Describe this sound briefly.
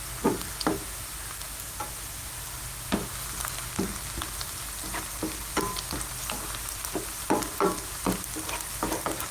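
Chopped red onion and garlic sizzling in hot oil in a pan, with a steady frying hiss.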